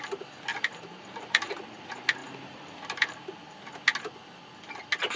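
Short, sharp clicks and ticks, unevenly spaced at about one a second, from hand work on a motorcycle's front brake while it is bled: the brake lever being squeezed and a wrench opening and closing the caliper's bleed nipple.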